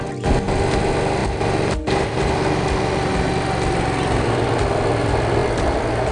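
Motorcycle engine running steadily as the bike rides through a bend at low speed.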